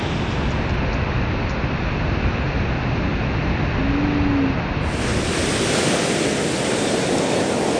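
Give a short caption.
Ocean surf breaking and washing up the beach, a steady rushing of waves with some wind on the microphone.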